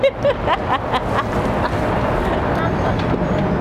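Steady outdoor street-traffic noise, with voices and short laughs over it in the first second or so and a low hum growing stronger in the second half.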